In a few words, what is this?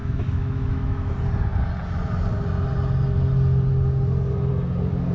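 engine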